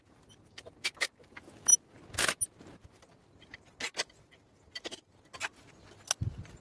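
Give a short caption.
Hand tools and metal fittings clanking and rattling against the forklift's hydraulic hose connections as a hose is worked loose, in irregular sharp knocks and short scrapes.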